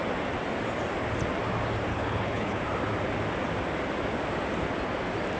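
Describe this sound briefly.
Steady rushing of a fast, shallow river flowing over stones.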